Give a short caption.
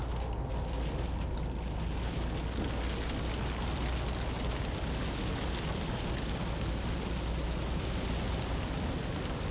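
A boat engine running steadily with a deep, even drone.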